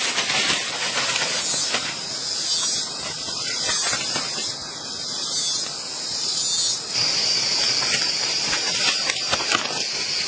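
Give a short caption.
Leaves and twigs rustling and crackling as they are handled and laid on the forest floor, over a loud, high-pitched, pulsing buzz of forest insects.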